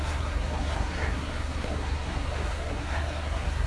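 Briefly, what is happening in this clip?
Steady low engine rumble of a London double-decker bus, heard from inside on the upper deck as the bus moves slowly through traffic, with indistinct voices in the background.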